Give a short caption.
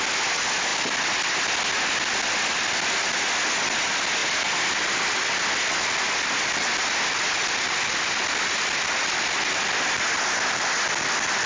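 Firecrackers and fountain fireworks going off together in a loud, unbroken crackle, so dense that no single bangs stand out.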